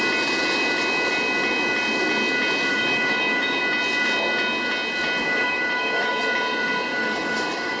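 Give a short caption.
Union Pacific double-stack container train rolling through a grade crossing: a steady rumble and clatter of freight car wheels on the rails. Steady high ringing tones, typical of the crossing's warning bell, sound over it.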